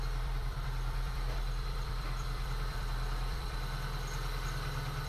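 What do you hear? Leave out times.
VAZ 2109's four-cylinder petrol engine idling steadily with the hood open, running a little unevenly.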